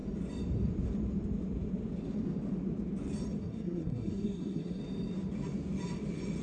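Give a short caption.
A train rolling on the tracks with a steady rumble, its wheels squealing in high tones on and off.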